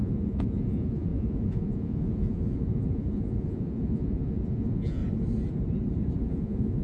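Airbus A320 cabin noise while taxiing: the engines' steady drone with a low hum, heard from inside the cabin. A single sharp click sounds about half a second in.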